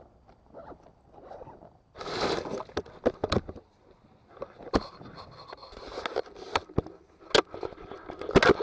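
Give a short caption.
Scraping and crackling as rubbish is picked up and handled among dry undergrowth close to a body-worn camera.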